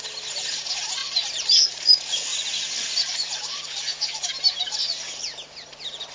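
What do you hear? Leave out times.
Dense chorus of birds chirping and twittering, many short calls overlapping and swelling and fading in waves, over a faint steady hum.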